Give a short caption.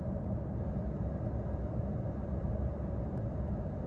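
Steady in-flight cabin noise of an Embraer E175 airliner: the rush of air along the fuselage and the drone of its twin GE CF34 turbofan engines, a deep rumble with an even hum over it.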